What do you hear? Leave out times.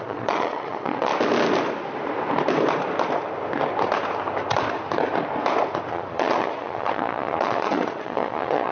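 Fireworks display going off: a rapid, continuous stream of bangs and crackles from bursting aerial shells.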